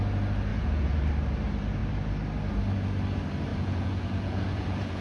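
A steady low mechanical hum over a faint background hiss.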